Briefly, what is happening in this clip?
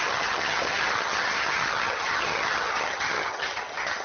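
Audience applauding.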